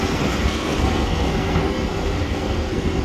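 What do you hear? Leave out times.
Passenger train running on the rails, heard from a carriage window, with a steady rumble that fades as it slows into the station.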